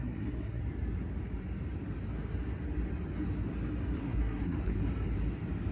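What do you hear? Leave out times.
Freight cars of a CSX train rolling past over a grade crossing: a steady low rumble of wheels on rail that eases slightly over time.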